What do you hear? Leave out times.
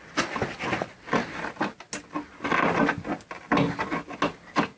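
Handling noise: irregular clicks, taps and short rustles close to the microphone as hands work around a rusted car-body fuel filler recess.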